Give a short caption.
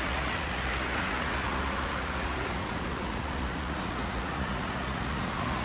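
City street traffic.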